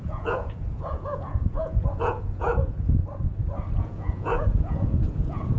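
A dog barking and yipping in short, repeated calls.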